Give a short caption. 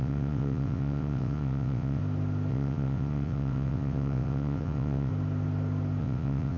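Steady low electrical hum with a few fainter higher tones over a light hiss, unchanging.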